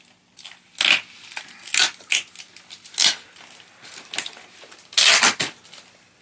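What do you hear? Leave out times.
Cardboard box and plastic packaging being handled and pulled at while unpacking: a handful of short rustling, scraping bursts.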